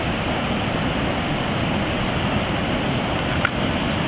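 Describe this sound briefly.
Floodwater rushing over a dam spillway's rock ledges after heavy rain: steady, loud white-water noise, with a few faint brief knocks along the way.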